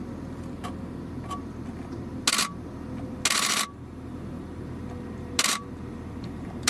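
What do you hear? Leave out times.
Still camera shutter firing in rapid bursts.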